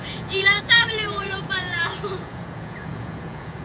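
Inside a moving car's cabin: a steady low drone of engine and road noise. A voice speaks for about two seconds in the first half.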